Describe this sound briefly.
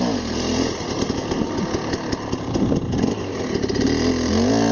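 Dirt bike engine revving up and down again and again as the throttle is worked over rough trail, over a steady rush of wind noise.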